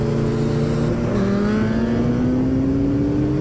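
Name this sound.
motorcycle engine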